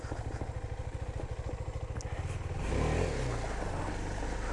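KTM Duke 390's single-cylinder engine running as the motorcycle is ridden slowly, with a brief rise in revs about three seconds in.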